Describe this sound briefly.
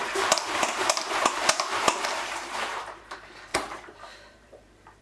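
Hot water sloshing and splashing inside a plastic homebrew pressure barrel as it is shaken hard, in quick rattling strokes.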